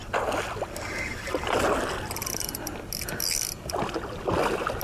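Hooked wiper (hybrid striped bass) splashing and thrashing at the surface beside the boat as it is played toward the landing net, giving a few irregular water splashes and sloshes.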